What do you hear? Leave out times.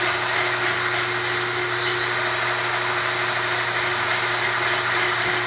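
A small motor running with a steady, even hum.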